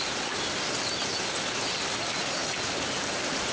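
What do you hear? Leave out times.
Steady summer rain, with many small drops ticking.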